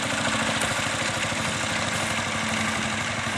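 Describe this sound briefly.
Vintage tractor engine running steadily as it pulls a plough through the field, getting gradually louder as it comes closer.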